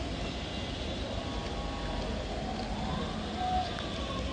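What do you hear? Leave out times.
Busy city ambience with a steady low rumble.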